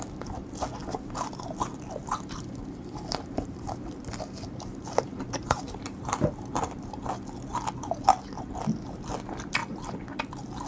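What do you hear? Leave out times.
Close-miked biting and chewing of crispy honey butter garlic fried chicken: dense, irregular crunches and crackles of the fried crust.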